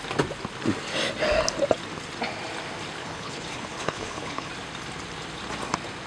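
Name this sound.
rain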